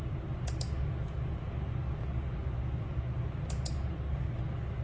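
Computer mouse clicks: a quick pair about a second in, a single click just after, and another quick pair near four seconds, over a steady low room hum.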